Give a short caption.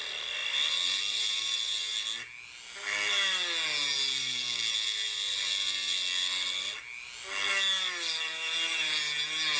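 Handheld rotary tool with a diamond-coated bit grinding into sedimentary stone, its motor whine wavering in pitch as the bit bears on the stone, over a hiss of grinding. Light, slow cuts outlining the edge of a letter.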